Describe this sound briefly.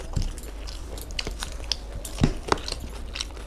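Two people biting into and chewing fried egg cutlets close to the microphone: irregular crunches and mouth sounds, with a few sharper crunches standing out.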